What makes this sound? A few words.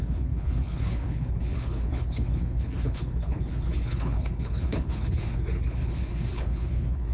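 handling noise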